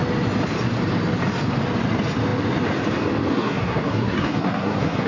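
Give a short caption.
BNSF intermodal freight train's trailer and container cars rolling steadily past, steel wheels running on the rails, with a faint steady tone underneath.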